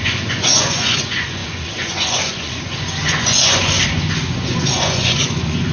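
A metal spoon stirs and scrapes through boiling milk in a steel kadai as lemon juice curdles it into chhana, with irregular wet sloshing and scraping strokes. A steady low hum runs underneath.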